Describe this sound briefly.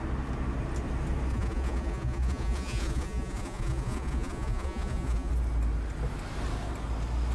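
Toyota 4A-GE twin-cam four-cylinder engine in a KE70 Corolla, running as the car drives at a steady speed, with road noise as heard from inside the car.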